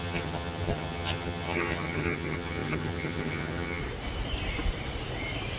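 Forest ambience: insects drone steadily at a high pitch, a quick run of short high chirps comes about two to three seconds in, and there are a few faint clicks.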